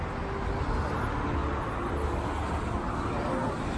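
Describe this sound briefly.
Steady city road traffic noise, a low rumble of passing cars.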